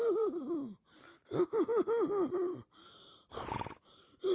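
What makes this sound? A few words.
human voice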